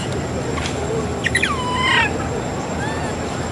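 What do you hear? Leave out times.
Baby macaque crying with short, high-pitched distress calls.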